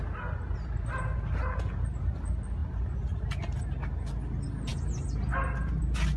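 Steady low rumble of a trailer concrete pump's engine, with a dog barking a few short times over it, about one, one and a half and five and a half seconds in.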